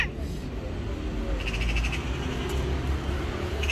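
White cat giving a short, loud angry yowl at the very start, cut off within a fraction of a second as it twists away from a petting hand. Two faint rasping, pulsing calls follow, about one and a half seconds in and near the end, over a low steady rumble.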